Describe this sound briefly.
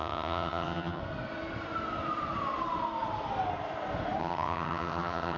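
Wailing fire-truck siren on a small electric ride-on fire truck.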